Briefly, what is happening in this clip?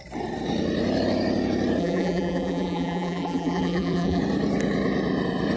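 A 1/10-scale RC rock crawler's electric motor and gears whining under load as it climbs a steep dirt slope.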